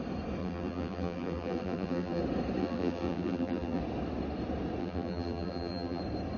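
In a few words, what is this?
train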